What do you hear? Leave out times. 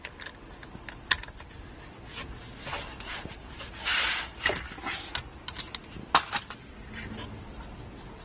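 Scattered metal clicks, knocks and scrapes of a hex key being worked on the filler plug of the rear differential.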